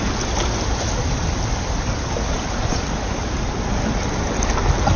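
Steady low rumble of wind on the microphone, with waves washing against the shoreline rocks.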